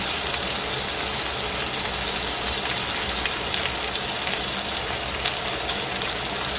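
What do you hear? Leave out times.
Chicken pieces sizzling in hot oil in a pan: a steady, dense crackle of frying.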